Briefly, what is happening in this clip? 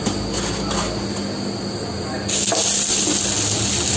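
Rava-coated ridge gourd slices shallow-frying in hot oil.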